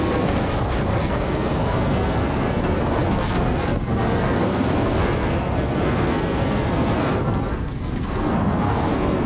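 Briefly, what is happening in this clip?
Wind buffeting a helmet-mounted action camera's microphone at skiing speed: a loud, steady rumbling roar. Mixed in is the hiss and scrape of skis on groomed snow.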